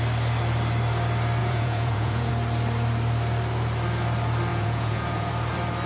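Steady, loud whirring of fans running, with a strong constant low hum.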